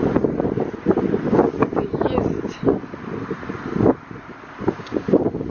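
Wind buffeting the microphone in irregular gusts.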